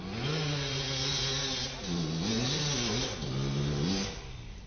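Enduro dirt bike engine running and revving. Its pitch climbs about half a second in, holds, dips and rises again a few times, then drops away near the end.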